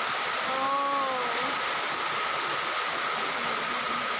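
Heavy, nonstop rain pouring down, a steady, even hiss of falling water.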